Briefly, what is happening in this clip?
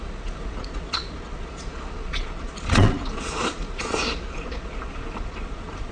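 Biting and chewing on a whole boiled octopus's tentacles: sparse wet mouth sounds.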